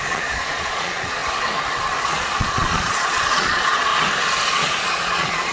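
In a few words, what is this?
steam train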